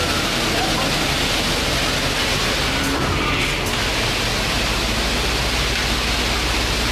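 Steady noise and low hum of concrete pumping machinery running while a ground-floor slab is poured.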